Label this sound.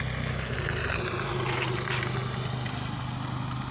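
vehicle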